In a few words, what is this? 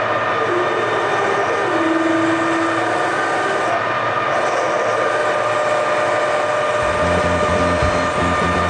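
lathe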